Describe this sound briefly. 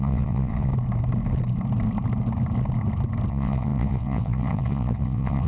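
Steady, loud wind rumble on a GoPro's microphone carried on a bicycle at race speed in a pack of road racers, with road noise under it.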